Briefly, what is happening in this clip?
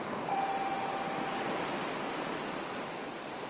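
Surf washing onto a sandy shore, a steady rushing wash.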